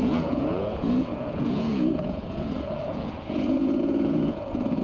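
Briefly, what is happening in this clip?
Dirt bike engine revving up and down as the throttle is opened and closed over a rough trail, over a steady rush of wind noise.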